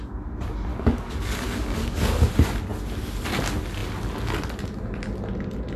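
Rustling and shuffling close to the microphone, with a sharp knock about half a second in and a few lighter clicks, as a person shifts about and handles the camera.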